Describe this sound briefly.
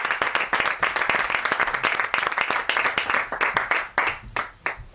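Audience applauding.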